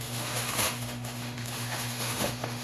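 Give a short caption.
A plastic courier pouch being torn and crinkled open by hand: a few short, sharp rips and rustles, over a steady low hum.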